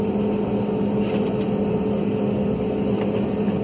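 Steady cabin noise inside a jet airliner taxiing on the apron: an even hum from the engines at taxi idle and the cabin air, with two low tones held throughout.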